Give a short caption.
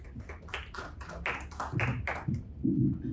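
Brief scattered applause from a small audience.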